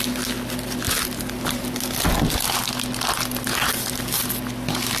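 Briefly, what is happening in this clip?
Plastic shrink wrap crinkling and crackling irregularly as a hand pulls at it to work it open.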